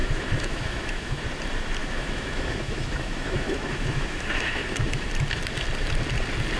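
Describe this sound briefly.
Steady hiss and scrape of snow under a rider sliding down a groomed ski slope, with wind rushing past the microphone.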